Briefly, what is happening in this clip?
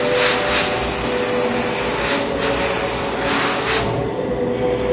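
Gravity-feed airbrush spraying thinned lacquer paint: a steady hiss of air and paint with a few brief louder puffs as the trigger is worked.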